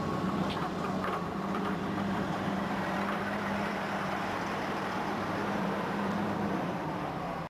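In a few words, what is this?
excavator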